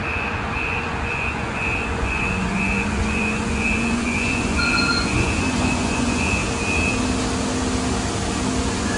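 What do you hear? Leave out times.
Interior running noise of a 2023 Siemens LRV4 light-rail car: a steady rumble.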